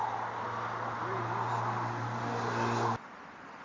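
Four-cylinder engine of a 1904 Panhard et Levassor running steadily at idle, with faint voices in the background. The sound cuts off suddenly a little over three seconds in.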